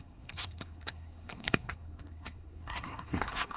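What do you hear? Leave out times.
A toddler handling and tearing a small cardboard box: faint scattered clicks and crinkles.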